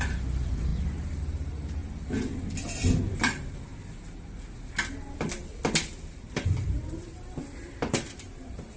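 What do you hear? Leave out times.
Scattered light clinks and taps on a brass plate as maize-flour roti dough is pressed and patted out by hand.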